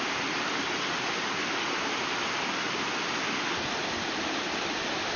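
Small jungle waterfall splashing over rocks: a steady rush of falling water. A brief low bump comes near the end as the sound shifts.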